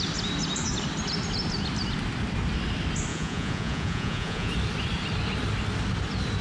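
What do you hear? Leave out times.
Outdoor creek-side ambience.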